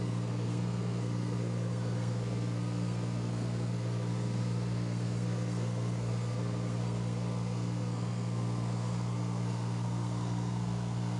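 Light plane's engine and propeller droning steadily in flight, heard from inside the cabin, with a constant low hum that does not change in pitch.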